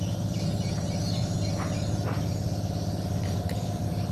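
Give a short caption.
Outdoor natural ambience.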